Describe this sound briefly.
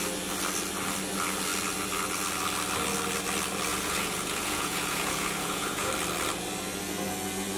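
TACKlife rotary tool driving a small sanding drum through its flexible shaft extension: a steady motor whine, with scratchy grinding while the spinning drum is pressed into a cardboard pack.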